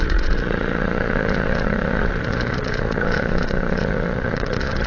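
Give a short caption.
Enduro motorcycle engine running steadily while riding a bumpy dirt track, with clatter from the bike and a few sharp knocks.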